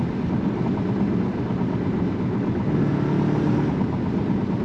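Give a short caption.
Jeep Grand Cherokee SRT's 6.4-litre V8 with an aftermarket muffler exhaust, cruising with tyre and road noise, heard from inside the cabin.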